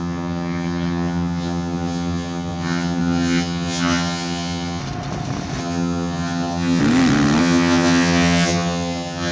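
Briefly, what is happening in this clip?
Several motocross bikes running on a dirt track, their engines revving up and down through the gears.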